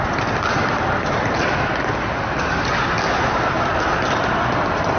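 Sharp pops of pickleball paddles striking plastic balls and balls bouncing on the hard court, several scattered a second or so apart, over the steady hum of the indoor hall.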